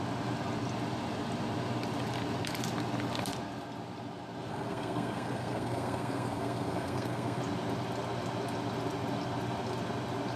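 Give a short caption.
Cooking oil heating in a wok over a gas burner.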